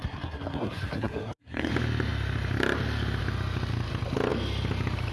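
Motorcycle engine with an Apido aftermarket exhaust pipe idling with a steady, even exhaust pulse. The sound cuts out for a moment about one and a half seconds in, then carries on louder.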